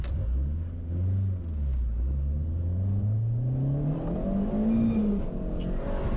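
Turbocharged VW EA111 1.6 eight-valve engine accelerating, heard from inside the cabin. Its pitch climbs steadily for about four seconds, then drops sharply a little past the middle and settles.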